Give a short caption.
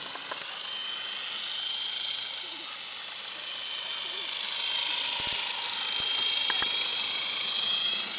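Radio-controlled model helicopter in flight: a high-pitched motor and rotor whine that keeps rising and falling in pitch and loudness as it manoeuvres.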